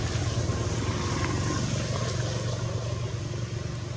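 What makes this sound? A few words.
vehicle engine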